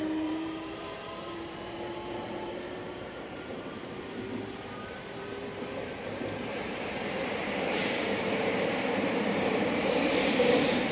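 Onboard running sound of a JR West 321 series electric train: the motor whine of its Hitachi IGBT VVVF inverter rises slowly in pitch and fades out about halfway through. After that, the rumble of the wheels and running noise grows steadily louder.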